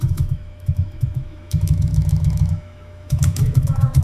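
Typing on a computer keyboard: a quick run of keystrokes in short bursts with brief pauses between them, as a word is typed in.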